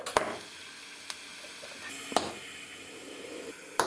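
TIG welding tacks on an exhaust pipe joint: a few sharp clicks as the arc is struck, over a faint steady hiss.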